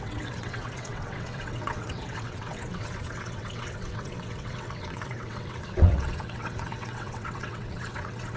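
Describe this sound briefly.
Small terrarium waterfall trickling steadily over rocks, with a steady low hum underneath.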